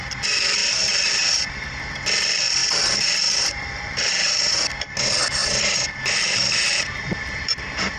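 Wood lathe spinning a small wooden spindle while a turning chisel cuts it: a loud hissing scrape of the cuts, in about six passes of a second or so each, separated by short lulls where only the lathe's low hum remains.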